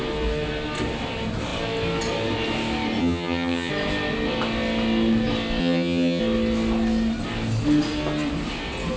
soundmap nrw: social ambiences/ listen to the people - in & outdoor nearfield recordings, listen to the people
8 July, 16:44